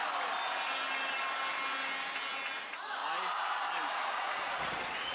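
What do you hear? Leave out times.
Large arena crowd at a table tennis match applauding and cheering, with shouts rising out of the noise now and then.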